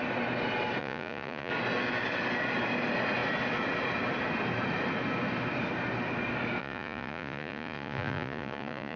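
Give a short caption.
Double-stack container well cars of a BNSF freight train rolling past close by: steady, even wheel-on-rail noise with thin high tones running over it.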